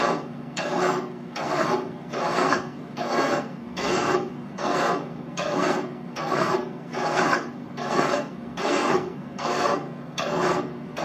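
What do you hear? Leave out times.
Baileigh TN250 tube notcher cutting a notch in a tube.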